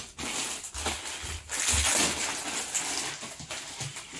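Rustling and handling noises of clothing or its packaging as a garment is brought out, with a louder crackle about two seconds in.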